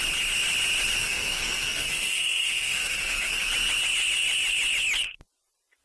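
A steady, high-pitched whistling tone with a slight waver and fainter overtones above it, cutting off suddenly about five seconds in; then a few faint clicks.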